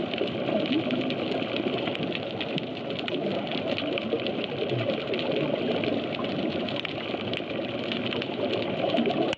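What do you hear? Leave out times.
Underwater ambient noise at a coral reef: a steady, dense crackle of small clicks.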